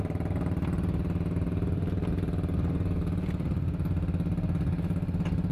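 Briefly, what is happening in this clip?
Vehicle engines running.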